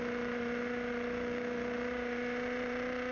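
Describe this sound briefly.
HPI Baja 5B SS RC car's two-stroke gasoline engine running at a steady, high-revving cruise. Its pitch creeps up slightly.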